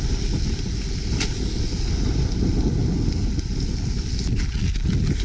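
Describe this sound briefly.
Strong wind buffeting the microphone of a handlebar-mounted action camera on a moving bicycle: a loud, steady low rumble.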